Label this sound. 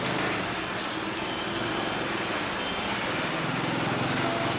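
engine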